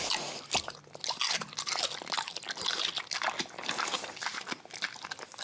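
Irregular crunching and chewing, like something being bitten and eaten, growing fainter and stopping shortly before the end.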